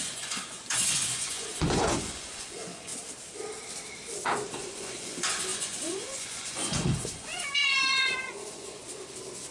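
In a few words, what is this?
puppy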